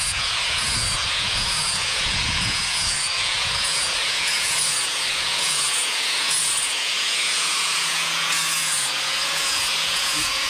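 Handheld angle grinder with an abrasive disc running steadily and sanding across the face of a fir board, a constant high whine over the rasp of the disc on the wood.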